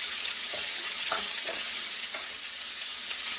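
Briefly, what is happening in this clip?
Chopped red onion frying in hot sesame oil in a nonstick pan, a steady high sizzle, with the soft scrape of a wooden spoon stirring it now and then.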